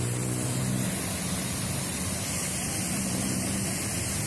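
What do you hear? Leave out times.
Large park fountain's water jets splashing and falling back into the basin in a steady rush.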